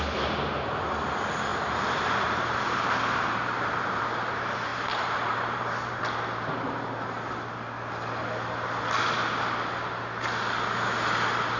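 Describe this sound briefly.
Ice hockey play on a rink: skate blades scraping the ice.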